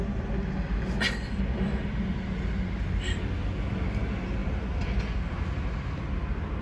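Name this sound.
car horn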